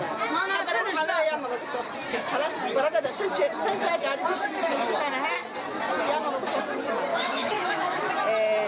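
Speech: a woman talking into an interview microphone, with other voices chattering behind her.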